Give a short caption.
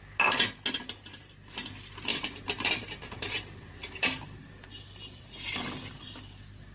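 Long metal spoon stirring sliced okra in a pot of liquid, knocking and scraping against the pot: scattered sharp clinks.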